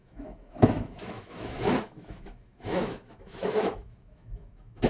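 Cardboard packaging scraping and rustling in a string of short bursts as a folded tripod stand is pulled out of its box, with a sharp knock about a second in and another near the end.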